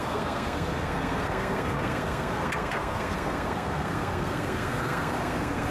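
Steady street traffic noise, with a sharp click about two and a half seconds in.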